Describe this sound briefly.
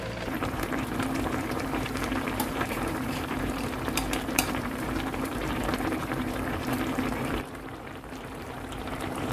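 Budae-jjigae (Korean army stew) broth boiling and bubbling in a shallow pan. The bubbling cuts and changes several times.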